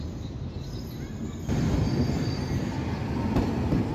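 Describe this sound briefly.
Alexandria Raml trams passing close by, their steel wheels rumbling and clanking over the rails, with a faint high wheel squeal in the later part.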